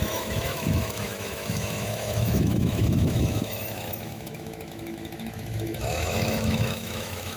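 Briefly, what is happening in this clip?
Echo PE-2620 straight-shaft edger's small two-stroke engine running steadily, with irregular louder bursts of noise.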